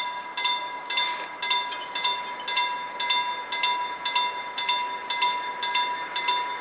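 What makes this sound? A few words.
crossing bell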